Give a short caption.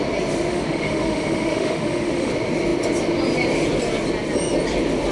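Running noise of a refurbished Alstom Metropolis C751A metro train in motion, heard on board.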